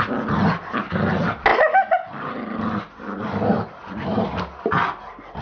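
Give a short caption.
A Chihuahua and a large dog play-fighting, growling over and over in short bursts.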